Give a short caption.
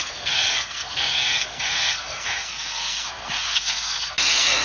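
Dyson V15 Detect cordless vacuum running with a brush attachment, a loud steady rushing hiss of motor and suction as it picks up bread crumbs from a leather sofa cushion.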